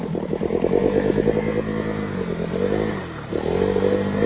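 Motorcycle engine revving hard while the bike is stuck in a stony river crossing and cannot move forward. The revs sag a little past the middle, then climb again.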